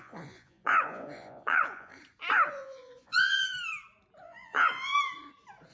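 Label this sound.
dog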